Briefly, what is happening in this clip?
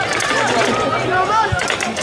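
Several voices of players and spectators talking and calling out in the open air, scattered and overlapping, with a few sharp knocks in between.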